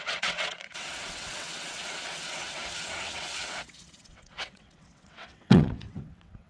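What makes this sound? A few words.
hose spray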